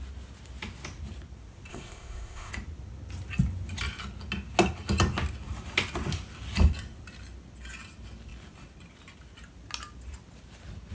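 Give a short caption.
Scattered sharp clicks and light clatter of metal binder clips being opened and fitted onto a wooden scroll frame's roller.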